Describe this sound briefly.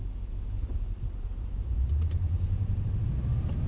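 Toyota Tundra's 5.7-litre V8 with a Magnuson supercharger accelerating hard.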